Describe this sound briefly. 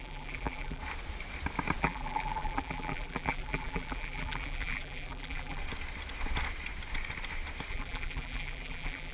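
Mountain bike riding down a rocky gravel singletrack, heard from a helmet camera: a steady rumble of wind on the microphone with tyre noise, and frequent sharp clicks and rattles as the bike runs over stones.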